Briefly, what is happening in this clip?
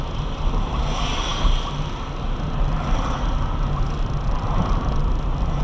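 A car driving on a wet road, heard from inside the cabin: a steady low engine and road rumble with tyre hiss, swelling briefly a few times.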